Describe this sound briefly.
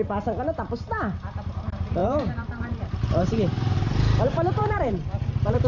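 A small engine running steadily, a fast low chugging heard throughout, with several voices calling out over it.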